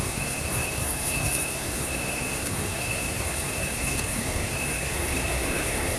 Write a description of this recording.
Ambiente nocturno en el campo de Vilanova.